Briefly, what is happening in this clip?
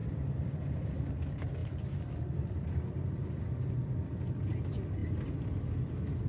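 Steady low engine and road rumble inside a moving motorhome's cab.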